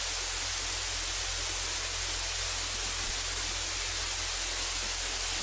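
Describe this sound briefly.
Loud, steady static hiss with a low hum beneath it, unchanging throughout.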